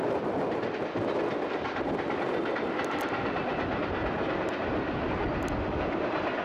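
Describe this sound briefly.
Union Pacific double-stack intermodal freight train rolling past: a steady rumble of wheels on the rails, with occasional sharp clicks.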